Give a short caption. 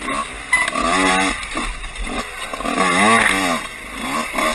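Dirt bike engine being ridden hard, its pitch repeatedly climbing and dropping as the throttle is worked.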